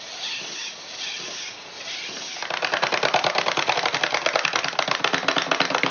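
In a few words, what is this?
wind-up toy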